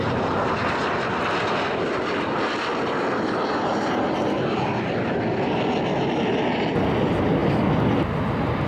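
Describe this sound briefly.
Military jet aircraft, a Kawasaki T-4 jet trainer and fighter jets among them, taking off and flying low along the runway, giving a loud, steady jet noise.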